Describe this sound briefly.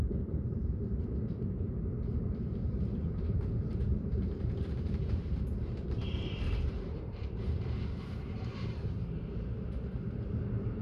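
Inside a Swiss SBB regional train at a stop: the door-closing warning beeps sound a few times.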